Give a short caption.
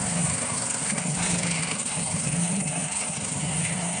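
Pepper sorting machine running.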